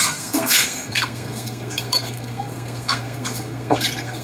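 Noodles slurped twice, then a few light clinks and taps of metal cutlery against a ceramic bowl.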